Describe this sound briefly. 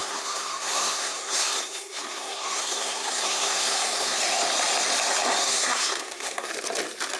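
Radio-controlled scale truck's electric motor and geared drivetrain whining under load as its tyres spin and spray sand and grit.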